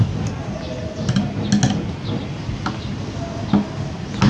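Scattered light clicks and taps of metal on metal as an airgun's action and trigger guard are handled and a hex key is worked, with a couple of louder knocks near the end.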